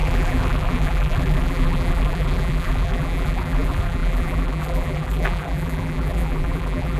中山區中山里, Taipei City - Night walk in the alley
Night walk in the alley, Went to the main road from the alley, Traffic Sound
Binaural recordings
Zoom H4n+ Soundman OKM II
Taipei City, Taiwan, 17 February 2014, 19:23